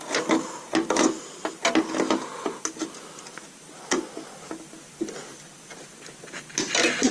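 Irregular clicks and knocks of a hand and a hand tool working at the plastic clips and fittings around a car's headlight, with a louder cluster of knocks near the end.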